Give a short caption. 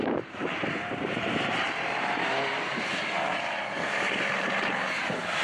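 Lifted GMC mega truck's engine revving up and down as it climbs over dirt mounds.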